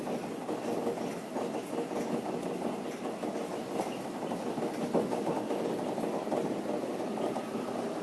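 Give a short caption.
A Seoul Metro 4000-series subway train running through a tunnel, heard from inside the car.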